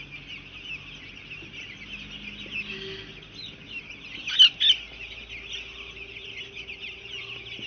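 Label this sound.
chicks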